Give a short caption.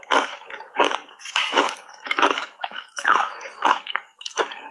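Thin block ice coated in matcha powder being crunched and chewed with the mouth.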